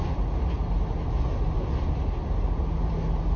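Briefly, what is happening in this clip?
Inside a city bus on the move: the engine running under a steady rumble and loud air-conditioning noise, with a few short rattles.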